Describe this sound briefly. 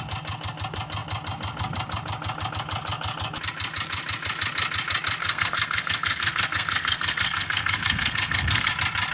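Kubota RD85 single-cylinder diesel engine idling with an even chugging beat after ploughing.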